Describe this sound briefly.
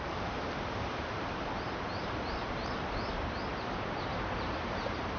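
A steady hiss of wind noise, with a bird calling a quick run of about ten short high notes.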